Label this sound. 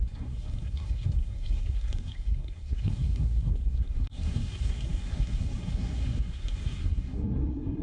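wind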